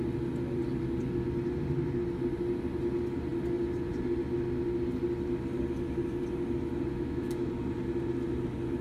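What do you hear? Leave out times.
Steady rumble and hum inside the cabin of a Boeing 787-8 taxiing with its engines at idle, with a few faint ticks.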